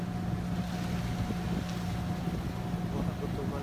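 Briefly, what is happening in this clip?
Engine of a motorized outrigger boat (bangka) running steadily under way: a constant low drone with a steady hum.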